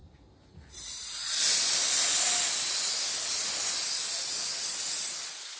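Compressed-air blow gun hissing steadily as it blasts leftover bicarb soda dust off the motorcycle's frame and engine. It starts about half a second in and cuts off abruptly near the end.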